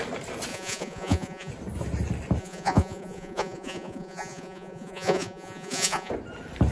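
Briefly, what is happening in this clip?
French bulldog puppies playing among toys: irregular light knocks, scuffs and rustles from paws and toys on the pads, with the odd small puppy noise.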